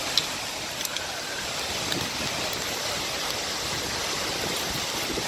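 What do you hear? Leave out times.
Steady rushing of a large waterfall, Skógafoss, heard from near its base.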